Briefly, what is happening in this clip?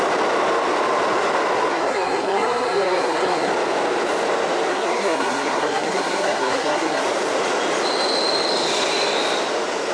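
New York City subway train, heard from inside the car, rolling into a station and braking: a steady loud rumble of wheels on rail.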